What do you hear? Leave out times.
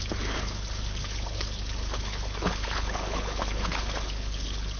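Water pouring and trickling from a fish-delivery tank of live brown trout, steady, over a low steady hum.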